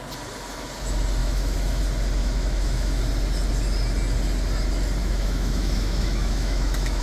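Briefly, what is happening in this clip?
2018 Mini Cooper D's three-cylinder diesel engine idling, heard from inside the cabin as a low rumble.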